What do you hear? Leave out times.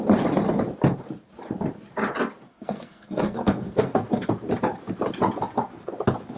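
Large cardboard box being handled and its printed lid slid off the inner box.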